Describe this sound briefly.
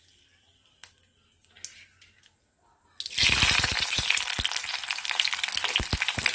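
Onion and whole spices dropped into hot oil in a kadai: after a quiet start with a few faint clicks.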